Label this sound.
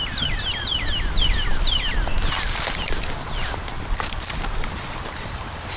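bird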